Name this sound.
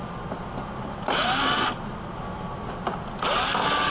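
cordless drill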